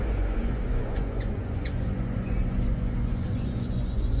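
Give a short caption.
Evening insects trilling steadily in one high, thin tone, over a low rumble, with a few short sharp clicks.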